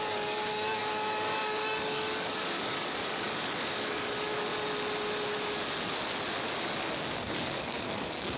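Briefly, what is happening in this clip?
2014 BMW S1000RR's inline-four superbike engine heard onboard at speed: held at high revs.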